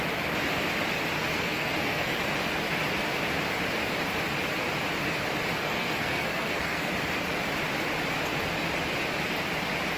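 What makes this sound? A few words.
rain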